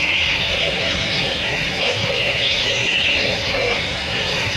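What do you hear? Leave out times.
Small birds chirping and twittering in short calls throughout, over a steady low background noise.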